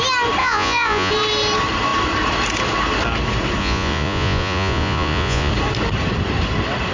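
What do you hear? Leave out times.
Steady running noise of a Taiwan Railways blue passenger-coach train, heard from an open coach window.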